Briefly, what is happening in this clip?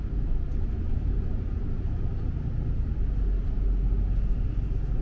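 Steady low rumble of a bus running along a city road, engine and road noise heard from inside the moving bus.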